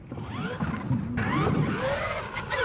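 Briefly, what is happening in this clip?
Radio-controlled monster truck's motor whining up and down in pitch as the throttle is worked, with about four thumps as it lands jumps and hits the dirt.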